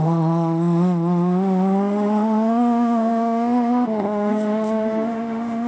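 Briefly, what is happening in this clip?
Peugeot 206 rally car's engine at high revs as it passes and pulls away.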